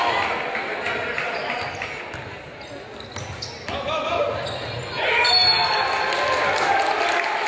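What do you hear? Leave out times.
Sound of a live basketball game: a ball dribbling on a hardwood gym floor amid the continuous voices of players and spectators.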